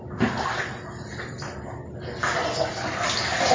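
A cotton cloth being rinsed by hand in a plastic basin of water and lifted out to be wrung, with splashing water that grows louder about halfway through.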